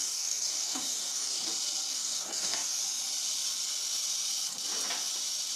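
Agarbatti (incense-stick) making machine running with a steady, even hiss.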